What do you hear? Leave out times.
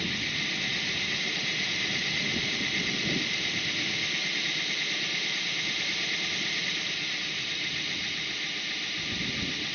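Miniature live-steam locomotive running under its own steam with its wheels turning on a stand.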